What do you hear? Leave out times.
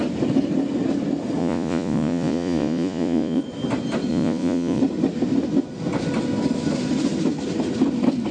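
Electric passenger trains running through the station, their wheels clattering over rail joints and points.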